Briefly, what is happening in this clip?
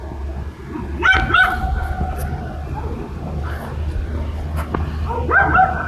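A dog barking.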